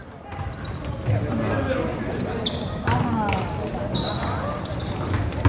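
A basketball being dribbled on a hardwood gym floor, with short sneaker squeaks now and then and voices in the hall behind.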